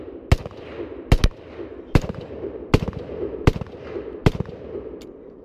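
AR-15 rifle fired semi-automatically, eight shots at a steady pace of about one a second, with two fired close together a little under one and a half seconds in.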